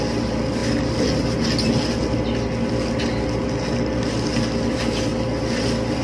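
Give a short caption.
Soft, irregular rustling and squishing of thin plastic gloves and a tint brush working straightening cream through hair, over a steady low hum.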